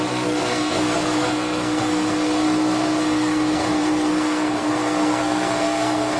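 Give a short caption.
Modified gas pulling truck's engine at full throttle, dragging a weight-transfer sled.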